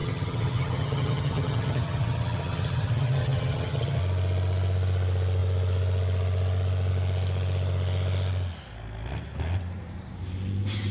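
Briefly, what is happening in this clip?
A John Deere 4640 tractor's turbocharged six-cylinder diesel is pulling a sledge under full load, with a loud, steady engine note.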